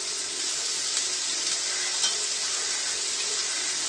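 Ground onion-tomato masala sizzling steadily in hot oil in a steel kadai.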